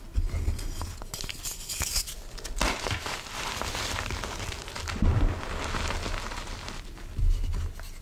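Hands crushing and crumbling chunks of dyed gym chalk into loose chalk powder: dry crunching and sifting, broken by a sharp crack about two and a half seconds in and another near the end.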